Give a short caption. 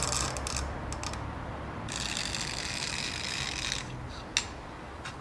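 An 80CrV2 steel knife blank rubbed back and forth by hand on abrasive paper: a scratchy rasping in two long spells with a short pause between. It ends in a few light clicks as the steel is set down and handled.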